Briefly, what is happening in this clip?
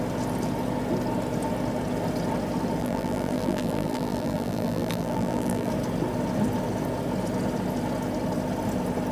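Aquarium water running steadily: water pouring and splashing at the surface and air bubbling from sponge filters, with a constant low hum underneath.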